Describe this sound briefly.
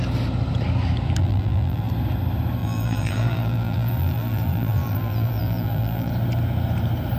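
A truck engine running steadily with a deep, even hum.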